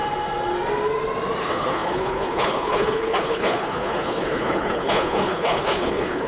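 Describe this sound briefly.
An R211A New York subway train pulls out of the station.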